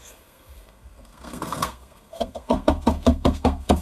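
A quick run of light knocks and taps, about eight a second, starting about two and a half seconds in, from hands handling a large subwoofer driver on its wooden cabinet.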